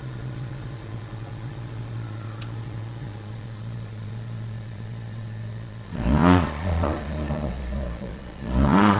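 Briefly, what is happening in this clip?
Ford Focus ST's turbocharged four-cylinder engine idling steadily through a straight-piped exhaust with its resonator deleted and a QTP electric cutout fitted, heard from inside the cabin.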